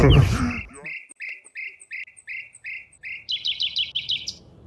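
A bird singing: a row of short, evenly spaced chirps, about three a second, then a quicker, higher run of notes that cuts off suddenly.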